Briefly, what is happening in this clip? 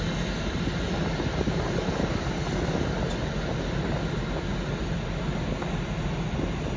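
Steady low drone of the berthed car ferry Kitakami's engines and shipboard machinery running before departure.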